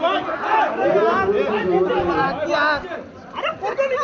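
A crowd of press photographers talking and calling out over one another, many voices at once, dipping briefly a little after three seconds in.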